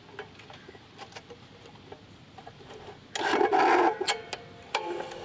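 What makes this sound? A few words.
potato cutter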